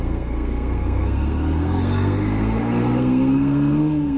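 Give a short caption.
A motorcycle engine on the road rises steadily in pitch as it pulls.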